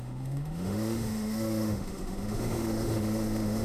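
Turbocharged Mitsubishi 4G63 four-cylinder engine in a Hyundai Elantra pulling hard through the gears. Its note climbs in pitch about a second in, drops briefly at a gear change near two seconds, then holds steady under load.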